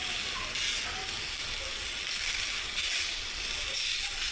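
Bacon-wrapped beef sirloins sizzling on a hot grill grate, the bacon fat crackling in uneven surges that grow louder from about one and a half seconds in.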